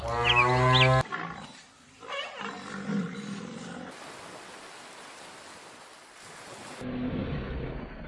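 A cow mooing once for about a second, loud and drawn out. Then a shorter animal call, a stretch of hiss, and a lion's low growl over the last two seconds.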